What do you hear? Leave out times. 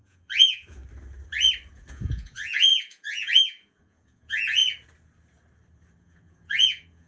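Cockatiel calling.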